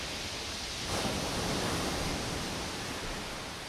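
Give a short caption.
Stormy sea: waves surging and breaking on the shore in repeated swells.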